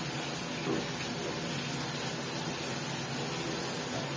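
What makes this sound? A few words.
frying pan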